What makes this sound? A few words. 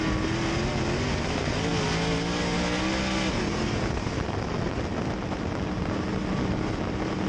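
race car engine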